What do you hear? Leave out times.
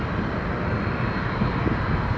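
Jet engine noise from a flydubai Boeing 737 MAX 8 taxiing, its CFM LEAP-1B turbofans at low thrust: a steady rumble and hiss.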